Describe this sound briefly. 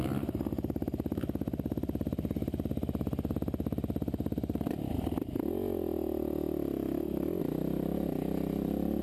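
Trail dirt bike engine running hard while ridden, its pitch rising and falling as the throttle is opened and closed.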